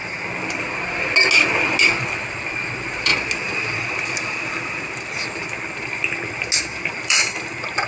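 Pot of mung bean soup simmering in a stainless steel pan, with a faint steady background. A handful of sharp metal clinks of a utensil on the pan are spread through it, and the ladle starts stirring near the end.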